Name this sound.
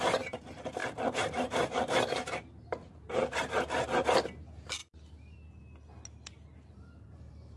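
hand saw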